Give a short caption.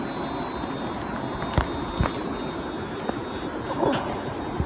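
Steady rush of a waterfall.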